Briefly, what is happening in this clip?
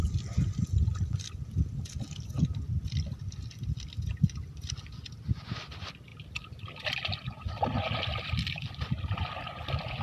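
Water splashing and trickling around a small boat, over a steady low rumble.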